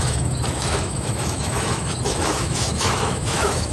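Paintbrush strokes swishing over a wooden stair tread, irregular and about every half second, over a steady high trill of insects.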